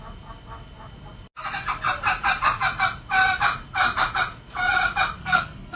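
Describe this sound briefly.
Male green junglefowl calling.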